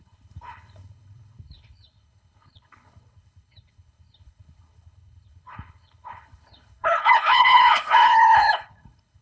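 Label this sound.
rooster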